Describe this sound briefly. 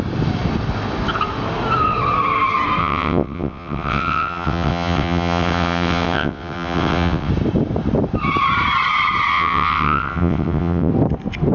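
Suzuki Swift Sport's tyres squealing in four long bursts as the car corners hard, over the steady running of its engine.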